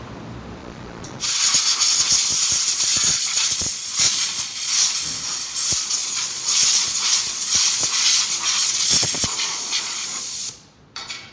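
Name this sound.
spray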